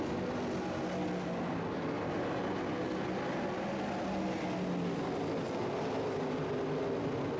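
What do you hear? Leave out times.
A field of winged sprint cars' V8 engines racing together on a dirt oval, their pitch repeatedly rising and falling as the cars lift and get back on the throttle.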